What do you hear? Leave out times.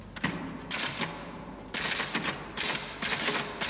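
Typewriter keys clacking in quick, irregular bursts of typing, with short pauses between the runs.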